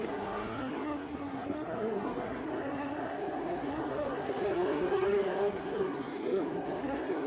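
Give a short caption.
A pack of Mod Lite dirt-track race cars running laps together, several engine notes overlapping and steady in loudness. Their pitches keep dipping and climbing again as the cars go through the turns.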